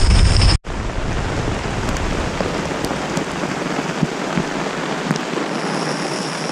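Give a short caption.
Steady hiss of rain and hail falling, with occasional sharp ticks of single hailstones striking.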